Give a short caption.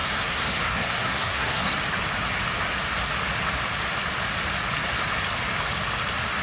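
Steady rushing hiss of pond fountains spraying water and splashing back onto the pond, with a low rumble underneath.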